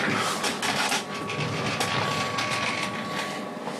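Ameritron AL-82 linear amplifier's cooling fan running as a quiet, steady hiss, with a few light clicks. A faint steady high whine joins it about a second in.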